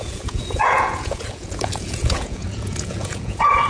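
Wet, gritty sand and muddy water being squeezed and crumbled by hand, with a faint crackle and squish. A dog barks twice in the background, briefly about a second in and louder near the end.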